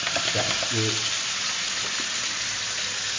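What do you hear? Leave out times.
Chicken pieces sizzling in a wok, with a few short scrapes and knocks of the spatula against the pan.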